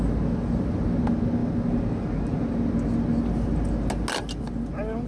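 Steady low rumble and hum of a car heard from inside the cabin, with a couple of sharp clicks about four seconds in.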